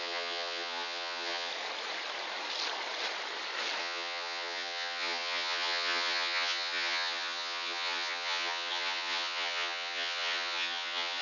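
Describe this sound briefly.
Muddy storm runoff rushing steadily along a washed-out dirt track, with a few faint short clicks scattered through it.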